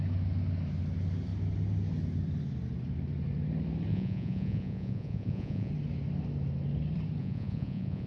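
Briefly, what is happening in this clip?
Motorboat engines droning steadily over the wash of choppy, wake-churned water and wind on the microphone.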